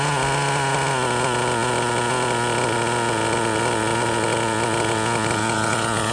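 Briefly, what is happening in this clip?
Glow-fuel engine of a nitro Stampede RC truck idling steadily.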